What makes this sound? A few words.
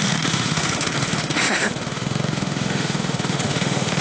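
go-kart engine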